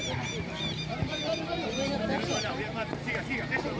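Children's high-pitched shouts and calls during a youth football match, many short overlapping cries. Two sharp knocks of the ball being kicked sound about two seconds apart.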